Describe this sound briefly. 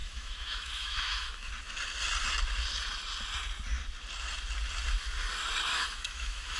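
Skis sliding and carving on packed snow.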